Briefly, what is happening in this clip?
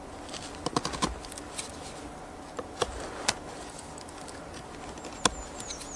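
Knife whittling a small piece of wood: irregular, faint clicks and scrapes of the blade cutting.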